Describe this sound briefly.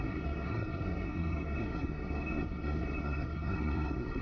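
Airbus A319 jet engine and airflow heard inside the cabin during the climb after take-off: a steady whine of several held tones over a deep rumble.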